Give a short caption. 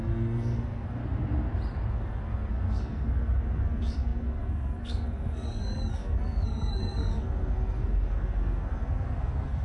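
Outdoor ambience: a steady low rumble of wind or distant traffic.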